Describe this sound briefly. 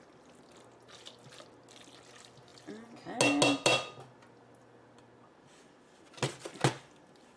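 Pasta being stirred in a stainless steel saucepan with a silicone spatula.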